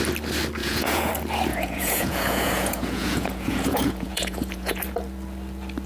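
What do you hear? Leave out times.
Crisp fried puri shells of fuchka (panipuri), filled with spiced potato, being bitten and chewed: scattered quiet, sharp crunches.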